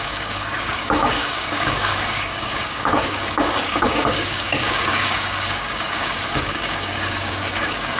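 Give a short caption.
Creamy curry gravy sizzling in a nonstick wok as a wooden spatula stirs and scrapes through it.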